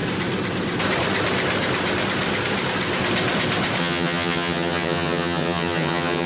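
Printing press running: a steady mechanical din with fast, fine ticking, a little louder from about half a second in.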